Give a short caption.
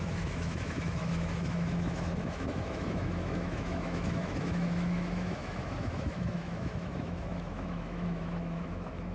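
A 2012 McCormick TTX190 tractor's 6.7-litre six-cylinder diesel engine running steadily as the tractor drives slowly around a gravel yard.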